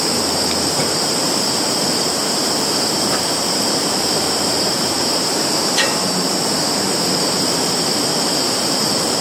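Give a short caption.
Chorus of field insects such as crickets, chirring in a steady, unbroken high-pitched drone, with a few faint short clicks here and there.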